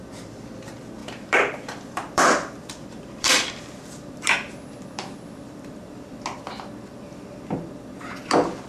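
Kitchen things being handled and set down on a table, among them a tin of cocoa powder: about half a dozen sharp knocks and clunks at uneven intervals, one of the louder ones near the end.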